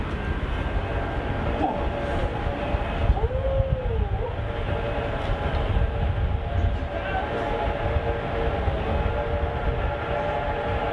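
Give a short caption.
Two Victorian Railways R class steam locomotives approaching, with a steady low rumble.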